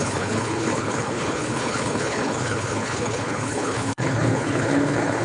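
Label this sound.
background noise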